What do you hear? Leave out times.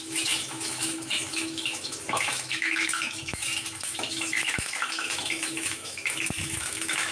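Boiled eggs frying in hot oil in a metal kadai: steady sizzling and spattering, with repeated clicks of a metal ladle against the pan.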